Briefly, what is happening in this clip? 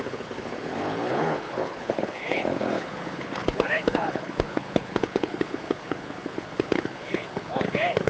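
Spectators shouting and calling out over a trials motorcycle's engine, which revs in short sharp bursts as the rider works up a rock section.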